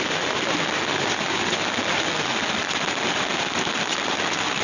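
Steady rain falling, a dense patter of many small drops on water and wet ground.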